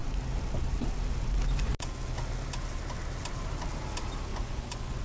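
Steady low rumble of a car's engine and road noise heard from inside the car, with faint regular ticking. The sound breaks off sharply about one and a half seconds in and resumes a little quieter, with the ticking continuing.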